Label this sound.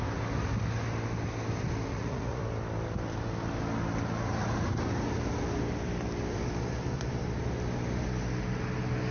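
engine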